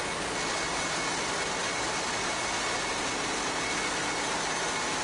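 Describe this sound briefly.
Loud, steady din of a cargo ship's engine room with its diesel machinery running, among it STX-built MAN diesel generator engines, with a steady high whine on top.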